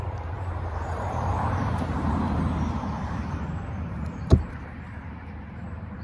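A vehicle passing, its rushing noise swelling and then fading over the first three seconds. About four and a half seconds in comes a single sharp knock as a dog bumps the camera.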